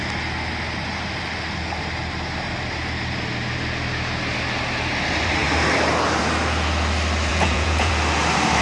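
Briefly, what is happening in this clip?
JR East HB-E300 series hybrid diesel train (the Resort Shirakami 'Buna' set) running slowly past at close range.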